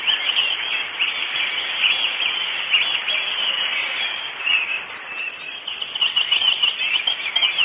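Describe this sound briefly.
A continuous high-pitched chorus of birds chirping and twittering.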